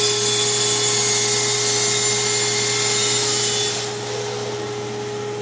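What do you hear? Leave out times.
Rockwell Model 20 bandsaw switched on.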